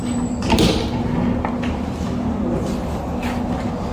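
A door clunking once, sharply, about a second in, followed by a couple of faint clicks, over a steady low hum.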